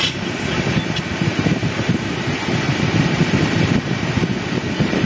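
Steady road and engine noise inside a moving car's cabin, an even rumbling hiss with no change in pace.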